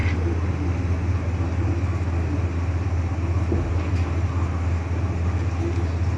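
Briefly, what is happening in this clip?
A steady low hum with a few short, light clinks of kitchen utensils.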